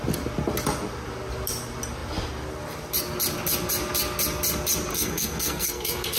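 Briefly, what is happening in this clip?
A few scattered metallic clicks and knocks.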